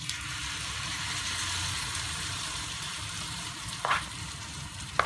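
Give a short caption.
Batter-coated banana pieces frying in oil in a pan, a steady sizzle that grows louder in stretches as more pieces go in. Sharp clicks of the spoon against the bowl and pan come now and then, a few of them in quick pairs.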